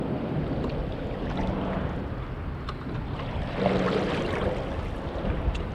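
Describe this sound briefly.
Ocean water lapping and sloshing against a fishing kayak's hull over a low, steady rumble.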